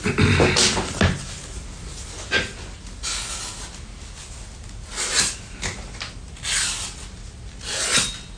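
A freshly sharpened head knife slicing through scrap leather in a series of short strokes a second or two apart, a test cut of the new edge.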